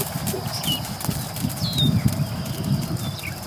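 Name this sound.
horse hooves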